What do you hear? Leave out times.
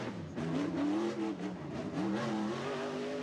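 Rock bouncer race buggy's engine revving hard under load.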